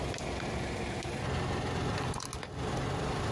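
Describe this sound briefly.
A car tyre slowly rolls over and crushes a plastic clamshell container of water beads, the plastic crackling and cracking over the car's low engine hum.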